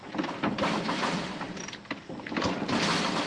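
KTM 300 two-stroke dirt bike being kick-started: two kicks, each a rush of noise as the kickstarter turns the engine over against a lot of compression. The engine does not fire.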